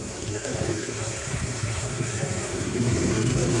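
A motorcycle running at low speed under a steady rushing noise, which grows louder about three seconds in.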